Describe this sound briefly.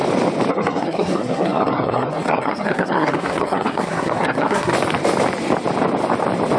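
A moving electric commuter train heard from an open door or window: a steady rush of wind buffeting the microphone, over the continuous rumble and rapid clatter of the wheels on the rails.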